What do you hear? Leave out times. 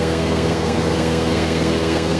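Cessna 172's piston engine and propeller running steadily, heard from inside the cabin as an even drone.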